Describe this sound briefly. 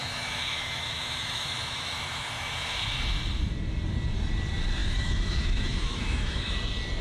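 Gulfstream G280 business jet's twin Honeywell HTF7250G turbofans whining steadily while taxiing.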